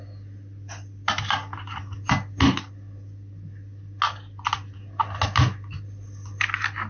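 Godox XPro II flash trigger having its batteries put back in: a string of separate sharp plastic clicks and knocks as the batteries and compartment are handled.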